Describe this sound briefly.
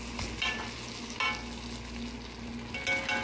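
Chicken wings sizzling as they are tossed in a pan of bubbling butter, olive oil and seasoning. Five ringing clinks against the pan cut through the sizzle.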